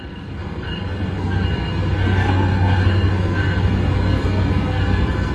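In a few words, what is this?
diesel locomotive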